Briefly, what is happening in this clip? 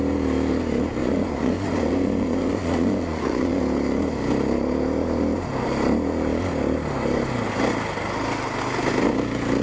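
Dirt bike engine running while the bike is ridden up a rocky trail, the engine note rising and falling with the throttle.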